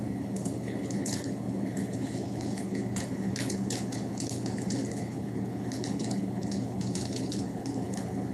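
Soft, scattered crinkles and crackles of clear plastic sheeting pressed and shifted by hands tilting a wet acrylic-poured canvas, over a steady low hum.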